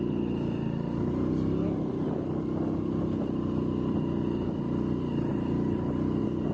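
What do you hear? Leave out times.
Motorcycle engine running at a steady speed while riding.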